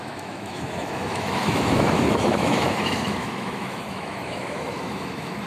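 Loaded lorry passing close by at highway speed, its tyre and engine noise swelling to a peak about one and a half to two and a half seconds in and then fading as it drives away. A car follows it past.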